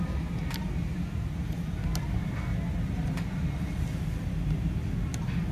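A steady low rumble runs throughout, with about four short, sharp clicks spread through it: the buttons of an HP Color LaserJet Pro MFP M181fdw's control panel being pressed to step through the copy menu.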